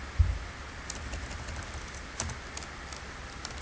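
Typing on a computer keyboard: a handful of scattered keystrokes, with one sharper knock about half a second in.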